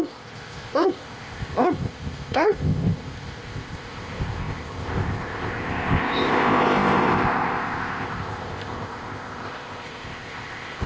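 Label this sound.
dog, car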